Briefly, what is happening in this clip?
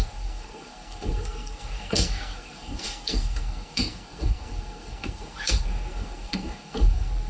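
A hand tap being turned with a tap wrench into an aluminium cocking knob held in a vise, cutting threads: faint, irregular clicks and ticks as the tap bites and the wrench is worked back and forth.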